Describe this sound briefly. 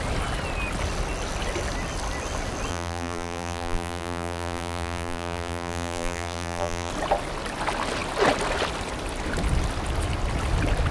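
Steady low wash of water.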